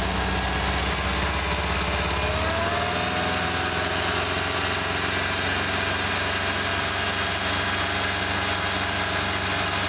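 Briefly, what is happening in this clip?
VW Vanagon 1.9 L water-cooled flat-four (wbx) engine idling.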